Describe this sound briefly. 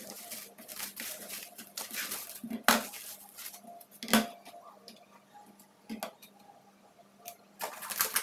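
Plastic cling film being pulled off its roll and crinkled around whole fresh fish, in several rustling bursts, with a few sharp knocks on the countertop.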